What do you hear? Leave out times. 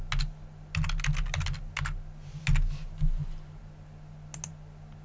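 Typing on a computer keyboard.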